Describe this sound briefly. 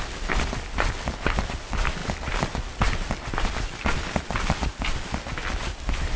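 Footsteps on a gravel path, a steady run of short steps, over a low rumble of wind on the microphone.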